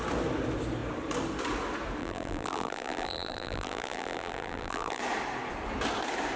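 Squash rally: sharp cracks of racket on ball and ball on wall about once a second, with rubber-soled shoes squeaking on the wooden court floor twice. Spectators murmur underneath.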